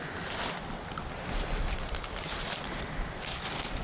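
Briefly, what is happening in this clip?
Footsteps crunching and rustling through dry fallen leaves on a forest floor.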